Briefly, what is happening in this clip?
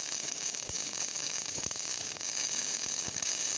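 CO2 MIG (gas metal arc) welding arc burning steadily as a straight-line bead is run on a flat plate: a continuous hiss and crackle with scattered sharp pops.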